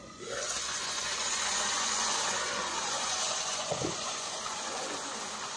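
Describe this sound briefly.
Sliced onions, tomatoes and brinjal sizzling in hot oil in a kadai.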